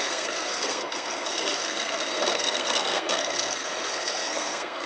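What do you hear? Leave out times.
Steel chisel scraping and cutting a spinning maçaranduba hardwood blank on a homemade wood lathe, a dense, steady rasping noise.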